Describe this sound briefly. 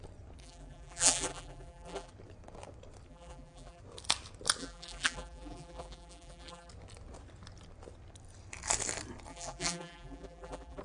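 Pani puri being eaten: crisp, hollow fried puri shells cracked open and bitten.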